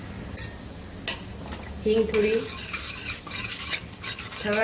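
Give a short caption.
A metal spatula stirring and scraping in a stainless-steel kadai of hot oil in which carom seeds and asafoetida are crackling.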